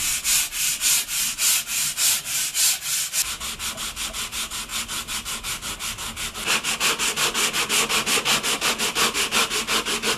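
Hand sanding a softwood board with sandpaper on a cork sanding block: a rasp in quick back-and-forth strokes, about five a second, first across the face and then on the hard end grain. The rasp grows fuller and louder about six seconds in, and stops abruptly just before the end.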